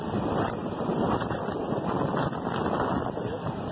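Wind buffeting the microphone: an uneven rushing noise that rises and falls.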